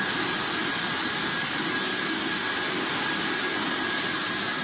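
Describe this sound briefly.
Date washing and drying machine running: a steady rush of air from its drying blowers, blowing through the hoods over wet dates on the mesh conveyor, with a thin steady whine throughout.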